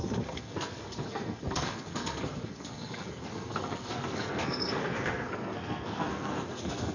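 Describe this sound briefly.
Loose wooden planks of a bridge deck clattering and knocking irregularly as a small pickup truck rolls over them.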